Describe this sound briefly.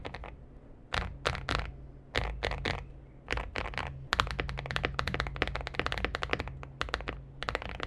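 Continuous typing on a Finalkey V65 R2 mechanical keyboard with lubed KTT Kang White linear switches, ABS Cherry-profile keycaps and a polycarbonate plate, tape-modded and foamed inside: a rapid, unbroken stream of key clacks.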